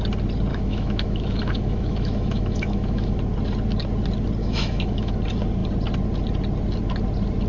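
Close-up chewing of crispy fried chicken skin, with scattered soft mouth clicks, over the steady low hum of the car she sits in.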